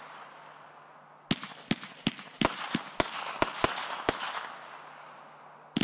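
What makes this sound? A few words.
fireworks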